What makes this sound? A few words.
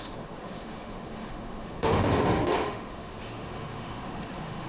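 chopping board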